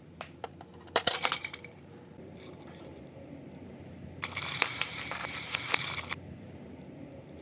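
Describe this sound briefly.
Hard plastic toys being handled: sharp clicks and clacks from a toy bus garage playset and a toy bus.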